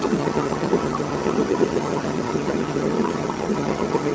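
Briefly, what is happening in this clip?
Steady bubbling and hum of air-driven aquarium sponge filters, an unbroken crackly rush of air bubbles through water with no pauses.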